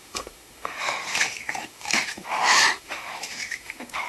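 Close-miked biting and chewing of sticky sauce-glazed fried food eaten with rice, in several separate bursts of wet mouth sounds, the loudest near three seconds in.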